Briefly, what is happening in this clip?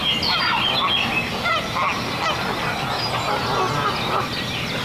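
A flock of geese honking: many short calls overlapping and coming in clusters, with low held tones underneath.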